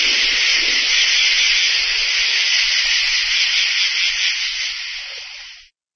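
A steady high hiss that fades away and cuts off to silence about six seconds in.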